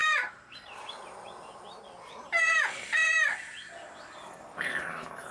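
A voice giving four short calls in two pairs, each call falling in pitch.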